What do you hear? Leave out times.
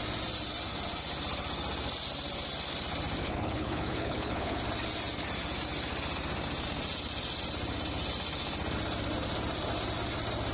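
Engine-driven homemade table circular saw running steadily, its blade ripping mahogany lengthwise into rafter stock. The higher cutting hiss swells several times as the wood is pushed through the blade.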